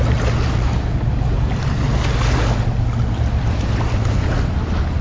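Shallow water lapping at the shore with a steady low wind rumble on the microphone.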